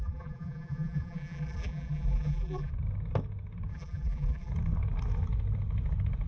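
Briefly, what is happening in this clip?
Vehicle engine running under a steady loud road-and-wind rumble with a constant low hum, broken by a few sharp knocks.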